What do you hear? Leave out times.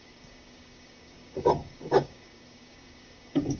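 Paintbrush with oil paint scrubbing across loose canvas: faint scratchy strokes in several short bursts, with pauses between.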